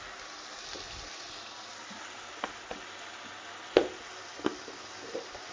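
Potato-and-tomato masala with a little water sizzling and bubbling steadily in an aluminium kadai, with a few sharp clicks, the loudest about four seconds in.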